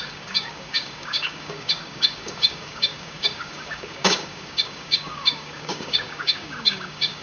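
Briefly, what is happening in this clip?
A kākā's bill clicking and crunching on food held in its foot.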